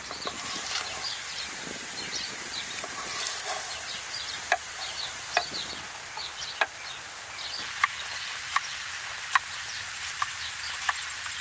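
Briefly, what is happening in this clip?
Chef's knife cutting through an onion and tapping the wooden cutting board.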